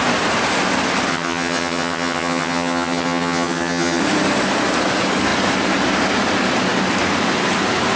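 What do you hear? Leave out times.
Lamborghini Huracán LP 610-4's V10 engine running at low revs as the car creeps slowly along, under a steady hiss of background noise.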